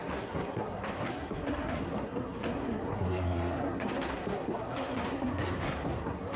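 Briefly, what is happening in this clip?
Toy model train running on plastic track: a rapid, even clatter of its wheels over the track.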